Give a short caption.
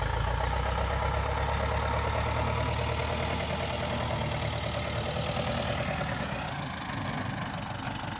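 Ford farm tractor's diesel engine running steadily under load as the tractor drives over a pile of chopped corn, compacting it for silage.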